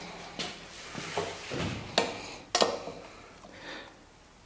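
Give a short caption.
Scattered clicks and sharp knocks of a hand tool working at the U-joint of a truck drive shaft, prying at its snap rings.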